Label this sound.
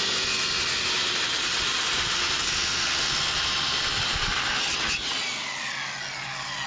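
power saw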